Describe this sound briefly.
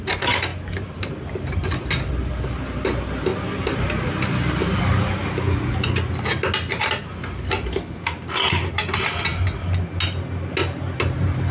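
Socket wrench on a long extension working bolts inside an opened Suzuki Multicab manual transmission case: irregular sharp metallic clicks and clinks, some in quick runs, over a steady low hum.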